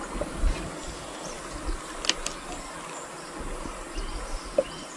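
Steady buzzing drone of tropical forest insects along the river, with two short sharp clicks a little after two seconds in.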